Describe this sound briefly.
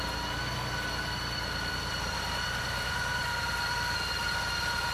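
Honda Goldwing GL1800's flat-six engine idling steadily: an even low hum with a thin whine above it that drifts slowly lower in pitch.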